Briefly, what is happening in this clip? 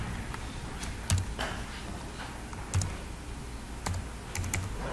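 Keystrokes on a computer keyboard, typed in short runs with pauses between.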